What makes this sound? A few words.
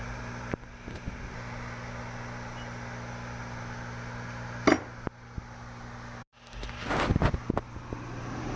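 impact wrench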